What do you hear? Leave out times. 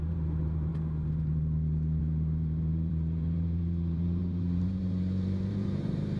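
Mitsubishi Lancer Evolution VIII FQ-340's turbocharged 2.0-litre four-cylinder, heard from inside the cabin, accelerating away through the gears.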